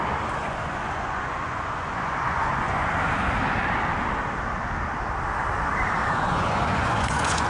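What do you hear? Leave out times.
Motorway traffic passing close by: a steady rush of tyre and engine noise that swells and eases as vehicles go past.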